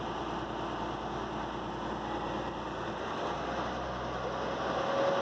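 Engine of a munck boom truck running steadily: a low, even drone with a steady hiss over it.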